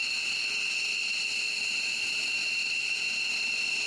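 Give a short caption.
F-15J Eagle's twin turbofan engines running steadily on the ground, a high-pitched whistling whine over a rushing noise, with no change in pitch or loudness.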